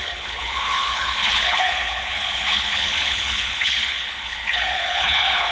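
Ice hockey game play: skates scraping on the ice with distant voices, and three sharp knocks of sticks and puck in the second half, the loudest about four and a half seconds in during a scramble at the net.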